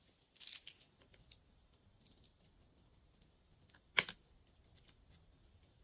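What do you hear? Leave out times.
Glossy slime being mixed and handled, making scattered sharp clicks and crackles.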